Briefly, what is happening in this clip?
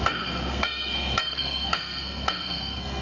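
Heavy hammer blows ringing on the steel drive-wheel hub of a Case 8120 combine, knocking the track drive wheel loose from the axle.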